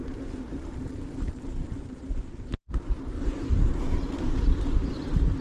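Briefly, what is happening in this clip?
Riding noise from a gravel bike: wind buffeting the action-camera microphone over the rumble of the tyres rolling.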